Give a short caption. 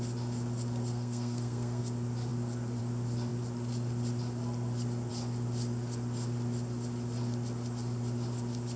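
A steady low hum, with faint scattered clicks and rustles from gloved hands handling a small painted figurine on wax paper.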